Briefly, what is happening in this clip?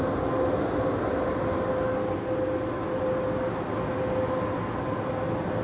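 Touchless car-wash dryer blowers running up to speed, heard from inside the car.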